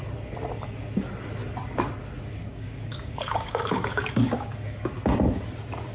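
Water poured briefly from a plastic jug into a glass mug about three seconds in, among light knocks as the glass and jug are handled. The loudest sound is a single thump about five seconds in.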